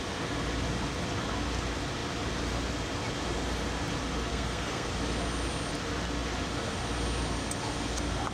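Steady machine-shop drone: a constant hum and hiss of running machinery that holds level throughout.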